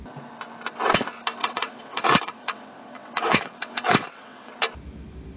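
A pointed punch clicking sharply against the galvanized sheet-metal wireway cover as it marks the centre of each hole to be cut. There are several clicks, the loudest four about a second apart with fainter ticks between, stopping about five seconds in.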